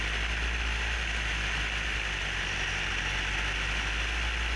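Air Conception 130 two-stroke paramotor engine and propeller running steadily at reduced power during a slow, low descent, with a steady hiss over the engine hum.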